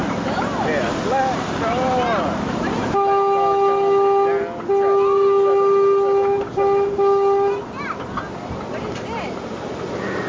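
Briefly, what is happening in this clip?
Ride-on park train's horn sounding a single steady note in a long, long, short, long pattern.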